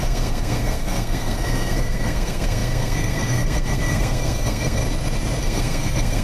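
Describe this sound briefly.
Ashok Leyland Viking bus's diesel engine running steadily at cruising speed, heard from inside the cabin, with a steady high whistle over the low drone.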